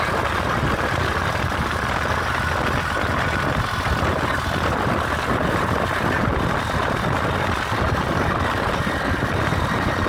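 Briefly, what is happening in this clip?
Motorcycle running steadily while being ridden, with wind rushing over the microphone.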